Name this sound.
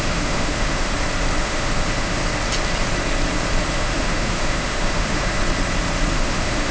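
machine hum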